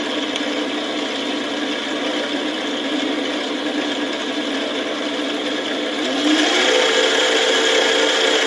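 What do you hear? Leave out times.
Sieg X3 milling machine's spindle motor and gear drive running without cutting.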